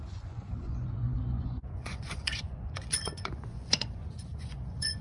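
Sharp metallic clinks and taps of a hand tool working at the front of a Honda B-series engine, several in the second half, as the old front main seal is pried out.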